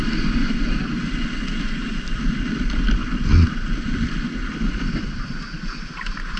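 Dog sled moving over snow: a steady rushing hiss from the runners, with wind on the microphone and a brief low bump about three seconds in.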